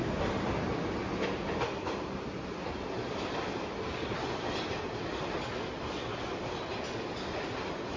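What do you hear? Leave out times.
New York City subway train running on the rails: a loud, steady rumble of wheels on track.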